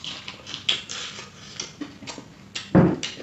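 Close-miked mouth sounds of a man chewing rice and fried fish: wet clicks and lip smacks, about two to three a second. A single louder, low thump comes about two and a half seconds in.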